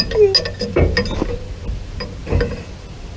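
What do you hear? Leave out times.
Hand tool clinking and clanking on the metal pin mount of a loader's hydraulic lift cylinder.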